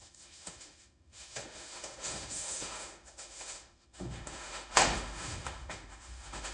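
Rigid foam insulation board being slid into a metal garage door panel and pressed flat by hand: the foam rubs and scrapes against the door, with one sharp knock a little before five seconds in.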